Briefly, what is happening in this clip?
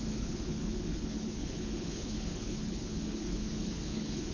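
Air-fed gravity-cup spray gun hissing steadily as paint is sprayed onto a car's front wing, over the steady low hum and rumble of the spray booth's ventilation.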